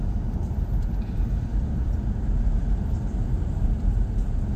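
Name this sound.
car engine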